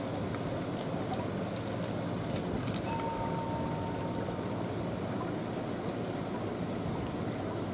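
Steady wind noise on the microphone over a low outdoor rumble, with faint scattered ticks in the first few seconds.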